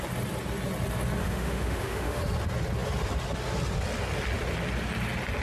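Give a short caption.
Steady low rumble of wind buffeting the microphone, with rolling noise from the camera moving quickly along a gravel path.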